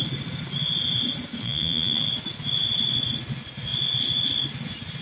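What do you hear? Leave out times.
A cricket chirping.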